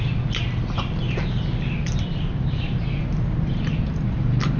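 A man chewing chicken with his mouth, giving a few sharp wet smacking clicks, over a steady low hum and repeated short high chirps.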